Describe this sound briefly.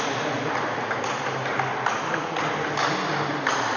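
Table tennis rally: the celluloid/plastic ball clicking sharply off the rackets and the table in quick, irregular succession.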